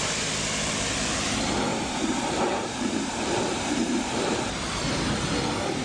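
High-pressure car-wash lance spraying water on the car: a steady, loud rushing hiss that starts abruptly.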